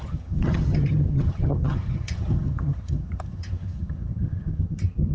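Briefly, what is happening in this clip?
Footsteps on dry, clumpy dirt, a rapid run of short scuffs and crunches, with wind rumbling on the microphone.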